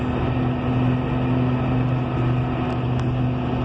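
John Deere 6150R tractor's diesel engine and drivetrain running steadily at road speed, heard inside the cab: a steady low hum with a second, higher steady tone. The AutoPowr transmission's eco function has brought the engine down to about 1500 rpm for cruising at over 40 km/h.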